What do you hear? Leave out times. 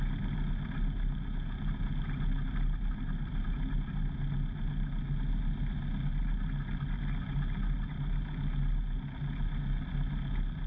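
Light single-engine aircraft's piston engine and propeller running steadily at low taxi power, heard from inside the cockpit.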